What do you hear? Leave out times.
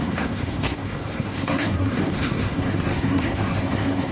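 Wire whisk stirring and knocking around a stainless steel saucepan of rice batter thickening in boiling water, with a few sharper clicks, over a steady machine hum.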